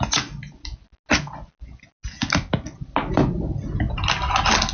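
Trading cards being handled and flicked through: a few separate sharp clicks, then from about two seconds in a denser, faster run of small clicks and rustling.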